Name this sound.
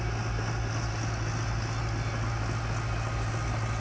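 excavator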